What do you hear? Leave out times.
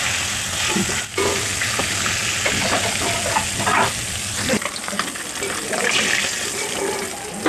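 Fish pieces sizzling as they fry in hot oil in an aluminium wok. A spatula turns and lifts them, scraping and knocking against the pan now and then.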